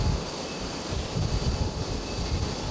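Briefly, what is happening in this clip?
Four GEnx jet engines of a Boeing 747-8 running on the runway: a steady rush with a thin high whine, and irregular low rumbles that swell and fade.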